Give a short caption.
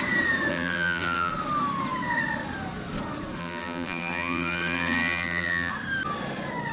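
A wailing siren: its pitch rises quickly.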